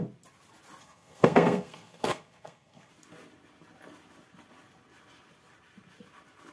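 Paper towel being pulled from the roll and handled, with a loud rustling rip about one and a half seconds in and a sharp knock just after, then soft rustling as the sheets are laid into the bottom of a glass tank.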